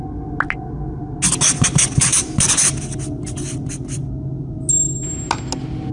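Marker pen scratching across a whiteboard in a quick run of strokes about one and a half seconds in, with a couple of sharp clicks before and after over a faint steady hum.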